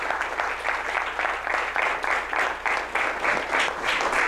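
Audience of students applauding: a steady run of many overlapping hand claps.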